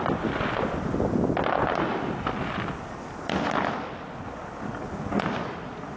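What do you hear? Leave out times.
Fireworks display.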